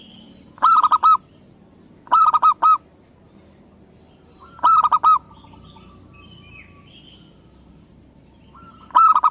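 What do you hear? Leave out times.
Zebra dove (perkutut) cooing.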